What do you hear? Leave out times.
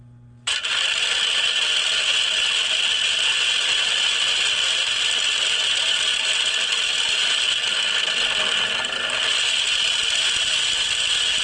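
A train of five 3D-printed plastic gears driven by an electric motor starts suddenly and runs at high speed with a loud, steady, high-pitched whine of many tones.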